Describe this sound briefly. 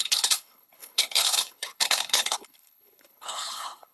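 Marbles rattling and clattering down a tube in several bursts of rapid clicking.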